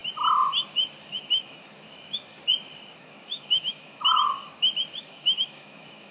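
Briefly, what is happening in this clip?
Wild animal calls in the bush.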